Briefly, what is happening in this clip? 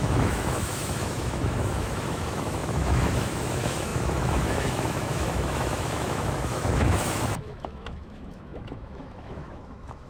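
Fishing charter boat under way on the ocean: rushing water and wind buffeting the microphone in loud, gusty waves.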